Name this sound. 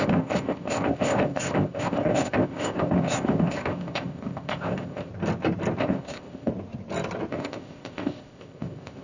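ratchet wrench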